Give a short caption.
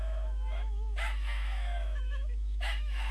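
A dog howling, several long wavering howls one after another, over a steady low hum.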